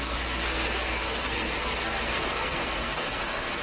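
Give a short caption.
Spirit box sweeping through radio frequencies, giving a steady hiss of static with no clear voice breaking through, over a low steady hum.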